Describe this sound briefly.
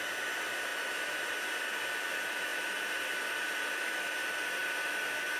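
Craft heat embossing tool running steadily, its fan giving a constant high whine over a rush of hot air as it melts white embossing powder on a stamped sentiment.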